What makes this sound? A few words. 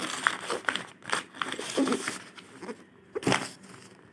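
paper packaging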